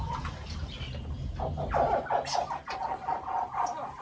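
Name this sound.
baby crocodile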